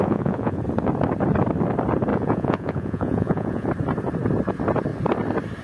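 Wind rushing over the microphone of a moving vehicle: a dense, steady rumble broken by frequent crackles.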